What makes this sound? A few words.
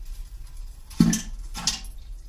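toilet plop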